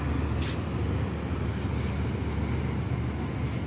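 Passenger train's steady low rumble as it pulls away along the platform, with a couple of faint clicks.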